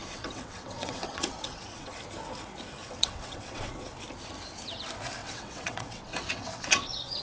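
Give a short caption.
Socket-wrench and wheel-bolt hardware clicking and clinking as a car's wheel bolts are tightened.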